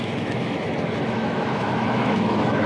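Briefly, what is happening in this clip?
A motor vehicle passing by.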